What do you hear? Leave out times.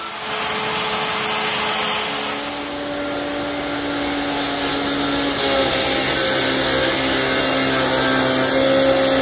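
Tire buffing machine running: its electric motor spins the tire while the rasp grinds the old tread rubber off, with the dust extractor drawing air. The first part is mostly a rough grinding noise.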